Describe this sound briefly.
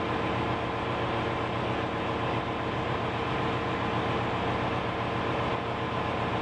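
Ship's engine-room machinery running, a loud constant drone with steady humming tones and no change in pitch.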